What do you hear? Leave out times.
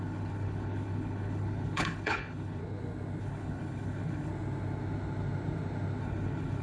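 Water boiling in a stainless steel pot on an induction hob over a steady low hum.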